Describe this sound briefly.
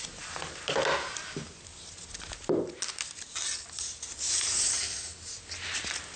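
Kraft paper strip and cardboard being handled: a series of irregular tearing and crinkling paper rustles.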